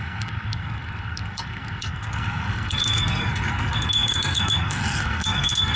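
A small metal hand bell shaken, ringing with a high clear tone and rapid jingling clicks in two bouts, the second about a second after the first ends. A couple of light single clicks come before it.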